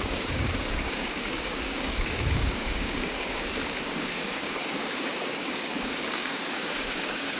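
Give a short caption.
Fast-flowing creek, swollen after rain, rushing over rocks and out of culvert pipes: a steady rush of water.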